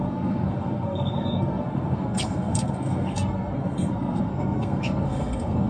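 Steady low rumble of traffic and a car's engine heard from inside the car's cabin. Several short, sharp ticks and hisses come in the middle stretch.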